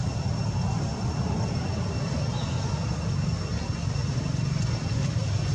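Steady low rumble, with a faint, thin high whine held above it.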